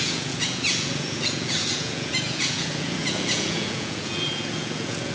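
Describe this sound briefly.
Outdoor ambience: scattered short bird chirps over a steady low hum.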